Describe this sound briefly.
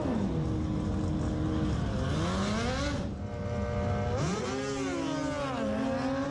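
Drag racing engines revving and accelerating hard down the strip. Their pitch climbs, drops sharply at each gear change and climbs again, over and over, with several engines overlapping.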